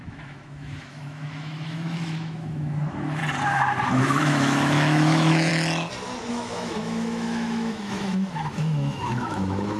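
Rally cars driven hard on a stage, engines held at high revs with the pitch shifting through gear changes. From about three and a half to six seconds a car passes close with a loud rush of engine and tyre noise, then another engine pulls away with rising revs near the end.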